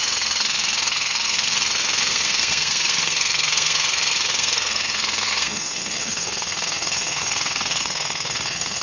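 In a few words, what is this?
jackhammer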